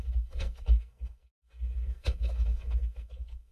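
Computer keyboard typing: a string of irregular key clicks with low thuds under them, pausing briefly about one and a half seconds in.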